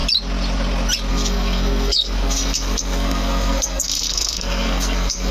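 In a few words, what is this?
parrot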